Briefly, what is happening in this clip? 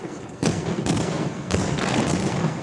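An aerial fireworks display firing a rapid, near-continuous barrage of bangs and crackling bursts, easing off in a few brief lulls between the volleys.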